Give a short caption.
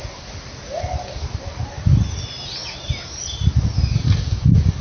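An insect trilling steadily at one high pitch.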